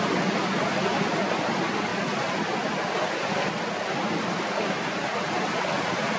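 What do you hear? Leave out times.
Mountain river rushing, a steady, unbroken noise of flowing water.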